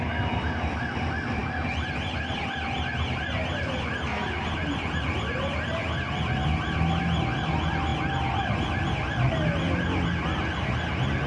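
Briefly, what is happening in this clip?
Several emergency vehicle sirens sounding at once.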